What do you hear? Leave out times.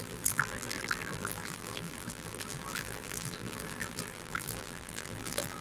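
Rain falling, with many separate drops dripping and tapping close by in an irregular patter.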